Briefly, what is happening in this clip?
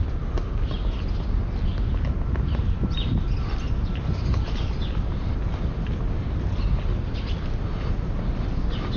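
City street ambience.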